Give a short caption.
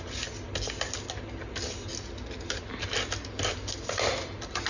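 Hands handling and pressing a paper strip onto cardstock, giving soft paper rustles and scattered light clicks and taps.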